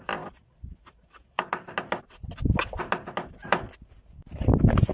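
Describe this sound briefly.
Chef's knife dicing pickled cucumbers on a bamboo cutting board.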